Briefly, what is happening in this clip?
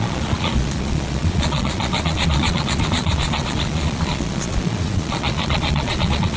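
Pencil scratching on paper in quick back-and-forth strokes, faint, shading in a drawing.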